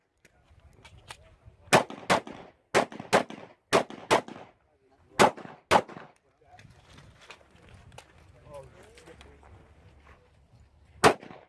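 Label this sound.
pistol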